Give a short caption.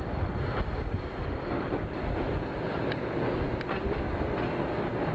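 Narrow-gauge train running slowly, heard from aboard: a steady rumble of the moving carriages with a few sharp clicks of the wheels over the rail joints.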